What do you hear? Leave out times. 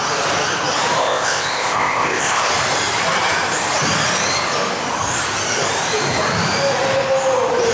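Several modified-class electric RC off-road cars racing together: high motor whines that keep rising and falling as the cars accelerate and brake, over a continuous wash of tyre and drive noise.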